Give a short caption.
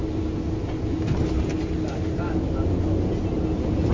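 Tram running along a street, heard from on board: a steady low rumble from the wheels on the rails.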